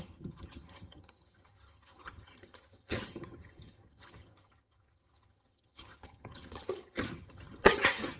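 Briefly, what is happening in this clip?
Glossy slime being squeezed, stretched and kneaded by hand in a glass dish, making an irregular run of sticky crackles and squelches.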